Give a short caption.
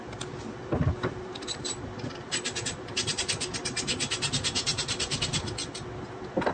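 Hand work on an electric dirt bike's motor mount and wiring.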